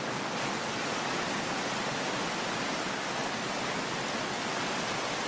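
Borer's Falls, a 15-metre ribbon waterfall, heard from its brink: a steady, even rush of water pouring over the edge.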